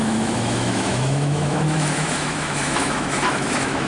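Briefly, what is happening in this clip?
Street traffic.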